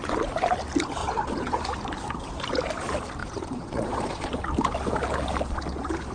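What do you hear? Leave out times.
Double-bladed paddle stroking through calm lake water from a Bic Ouassou sit-on-top kayak, the blades dipping and pulling with irregular splashes and drips running off them.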